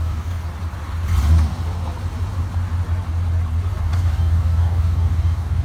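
Car engine idling with a steady deep low rumble, swelling briefly once about one and a half seconds in as it is blipped.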